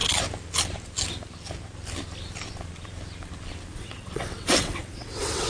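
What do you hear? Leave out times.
Akita dog eating, its jaws crunching on something crisp.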